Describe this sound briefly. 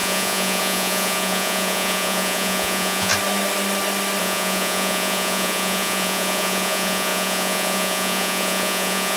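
A small electric motor running steadily, like a power tool or shop vacuum.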